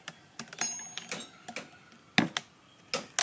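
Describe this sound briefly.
Wood carving chisel struck into a wooden block with a mallet.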